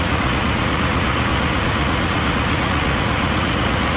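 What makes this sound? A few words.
diesel engine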